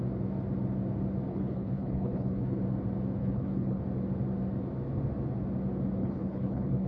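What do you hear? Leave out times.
Road noise of a moving car: a steady rumble of tyres and engine.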